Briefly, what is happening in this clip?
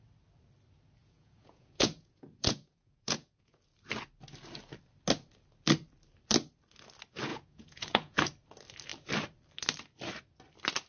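Slime being squeezed and stretched by hand, giving wet crackling and popping.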